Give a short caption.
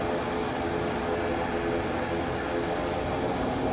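An ATR 42-300's Pratt & Whitney PW120 turboprops heard from inside the cabin as power comes up for the takeoff roll. A mix of engine tones sits under a high whine that slowly rises in pitch.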